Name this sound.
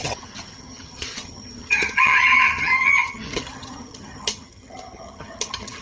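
rooster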